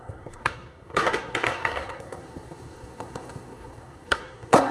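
Skateboard on smooth concrete: a sharp tail pop about half a second in, then a run of clattering board and wheel clacks from about one to two seconds in. Near the end comes another pop, followed half a second later by the loudest slap of the board landing.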